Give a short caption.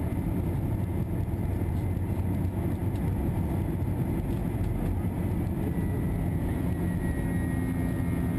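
Airbus A321 jet engines at takeoff thrust heard from inside the cabin over the wing: a loud, steady, low-heavy noise through the takeoff roll, lift-off and climb-out.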